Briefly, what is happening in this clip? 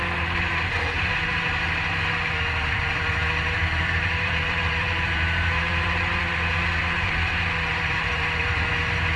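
SpeedSTR race car's engine running hard and steady under the driver, heard from the open cockpit on track.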